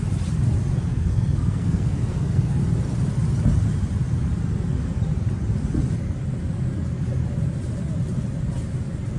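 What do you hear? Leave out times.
Steady low rumble of background noise, with no distinct animal calls standing out.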